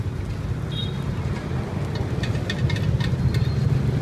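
Cakes frying in a cast-iron mould over a wood fire: a steady hiss with a low rumble beneath. A handful of light metal clicks sound as a utensil touches the pan, mostly in the second half.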